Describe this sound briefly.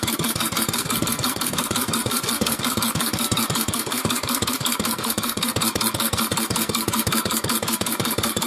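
A Kubota AN single-cylinder, hopper-cooled kerosene stationary engine running steadily, with a fast, even beat of firing strokes.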